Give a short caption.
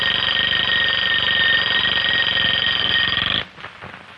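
Mechanical bell alarm clock ringing with a fast metallic rattle.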